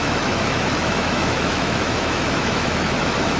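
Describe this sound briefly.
Floodwater rushing, a loud steady wash of noise with no break.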